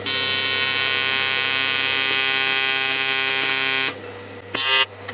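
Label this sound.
TIG welder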